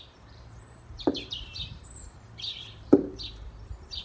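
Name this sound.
cricket bat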